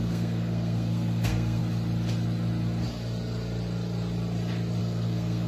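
A steady low machine hum with a few faint clicks over it.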